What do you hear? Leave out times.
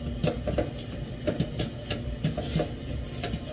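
Kitchen utensils clattering and knocking during baking preparation.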